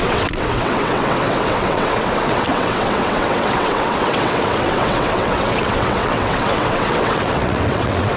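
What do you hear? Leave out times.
River water flowing steadily past a gravel shore, an even rushing sound with no pauses.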